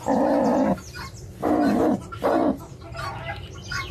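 Broody barred carijó hen growling in three bursts in the first three seconds, the first the longest: the defensive growl of a sitting hen being handled on her nest.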